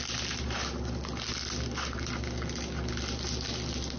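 Blue floam slime squeezed and squished between the hands, its foam beads crackling and popping in short irregular spells over and over.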